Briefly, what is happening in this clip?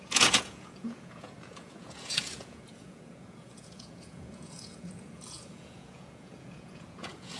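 Close-up sounds of a person chewing fried chicken and French fries, with mouth noises and short crunches. A few sharper, louder sounds stand out.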